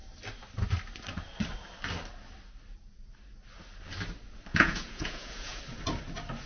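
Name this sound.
handling knocks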